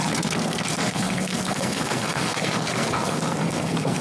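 Golden retriever digging in a shallow muddy puddle, splashing and sloshing the water, with a quick irregular run of small wet splatters.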